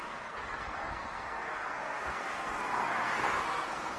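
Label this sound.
ocean waves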